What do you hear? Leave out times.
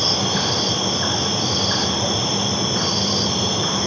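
Night insect chorus of crickets: a steady high-pitched drone.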